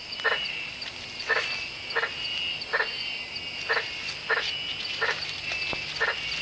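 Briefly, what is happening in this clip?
Night-time rainforest chorus of frogs and insects.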